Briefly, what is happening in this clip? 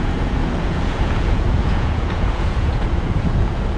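A vehicle driving along a paved road.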